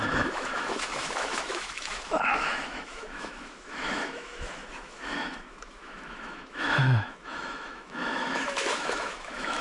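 Hooked chum salmon thrashing and splashing at the surface of shallow river water, in irregular bursts with two louder splashes, about a quarter and three quarters of the way through.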